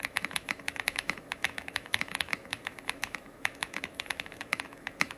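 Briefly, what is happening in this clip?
Typing on a KBDfans Tiger80 Lite mechanical keyboard fitted with lubed KTT Chalk linear switches: a dense, continuous run of keystrokes, broken by a few short pauses.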